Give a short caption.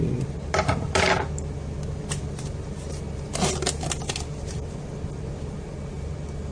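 Clear plastic shrink-wrap being cut and peeled off a small cardboard phone box: scattered crinkles and clicks.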